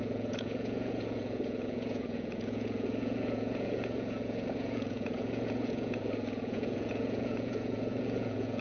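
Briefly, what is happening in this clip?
ATV engine running steadily at low speed on a rocky downhill trail.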